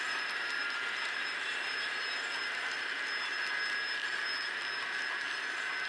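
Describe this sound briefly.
HO-scale model freight cars rolling past on the track: a steady rolling rush with a thin high squeal and faint clicks.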